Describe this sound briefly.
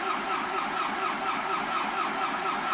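A few clicks and knocks.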